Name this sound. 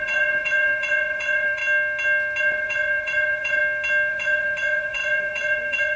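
level crossing bell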